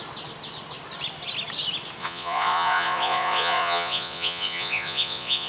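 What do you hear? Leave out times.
Songbirds chirping outdoors.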